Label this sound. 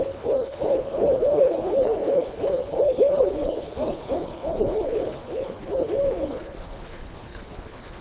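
owl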